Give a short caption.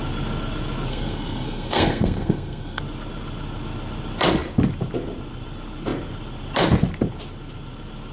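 A sledgehammer strikes the back of a splitting axe wedged in a log.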